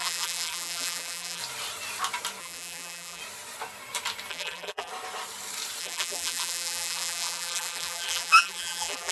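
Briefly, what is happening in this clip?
Hot oil sizzling and crackling steadily as a puri deep-fries, with scattered small clicks.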